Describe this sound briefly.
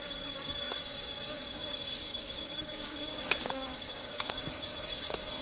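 Forest insects calling steadily, a continuous high-pitched chorus with a pulsing trill.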